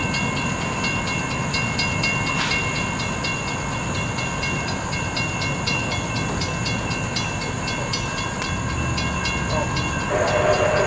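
Railroad grade crossing bell ringing in steady, evenly spaced strikes over the low rumble of an approaching train. About ten seconds in, the locomotive's horn sounds briefly.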